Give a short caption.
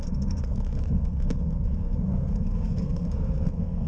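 Cyclocross bike riding over rough off-road ground: a loud, steady rumble of wind on the microphone and tyres rolling, with scattered clicks and rattles from the bike.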